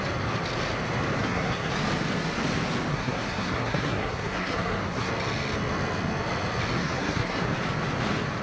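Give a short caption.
Electric motor and propeller of a Firebird Stratos RC airplane, heard from its onboard camera.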